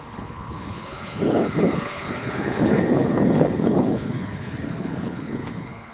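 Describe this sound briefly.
Radio-controlled model airplane's motor and propeller whining as it flies around.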